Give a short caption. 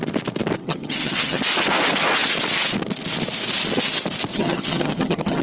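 Yamaha WaveRunner FX High Output personal watercraft running under way, its four-stroke engine tone shifting up and down in pitch as it turns.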